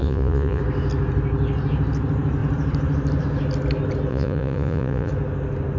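A steady, even motor or engine hum over a low rushing noise, with faint short high ticks and chirps scattered through it.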